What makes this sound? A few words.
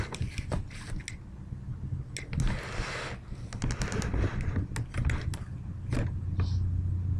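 kitten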